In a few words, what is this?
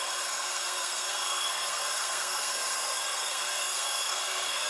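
air pump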